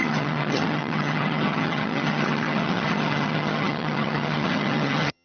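Power liftgate of a 2017 Hyundai Tucson closing: a short warning beep at the start, then the steady low hum of the liftgate motor as the gate lowers, with a few faint clicks. The sound cuts off abruptly about five seconds in.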